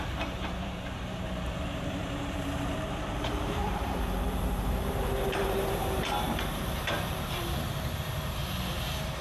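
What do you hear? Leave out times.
Caterpillar 320EL tracked excavator running and moving.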